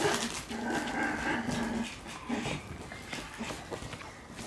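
Black Shiba Inu puppy making drawn-out, wavering whining growls, several in a row, the longest in the first two seconds, among light knocks and scratches.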